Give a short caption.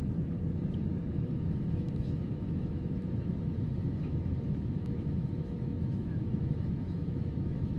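Cabin noise of an Airbus A319-111 on final approach, heard from a seat over the wing: a steady rush of engine and airflow noise with a constant hum running through it.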